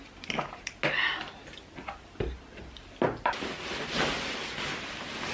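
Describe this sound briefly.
Small knocks and clicks of a phone and a plastic water bottle being handled and set down.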